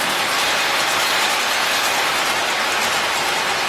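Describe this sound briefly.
H0-scale model freight train of tank wagons behind an electric locomotive, rolling along the track with a steady, even running noise from its small wheels on the rails.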